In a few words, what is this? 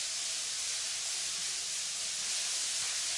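hiss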